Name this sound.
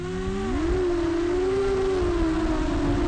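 drone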